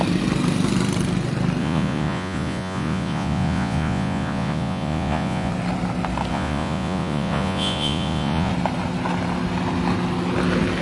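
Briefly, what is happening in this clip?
Cars driving on a dirt road, heard from inside a moving car in a convoy: a steady engine hum with road and tyre noise.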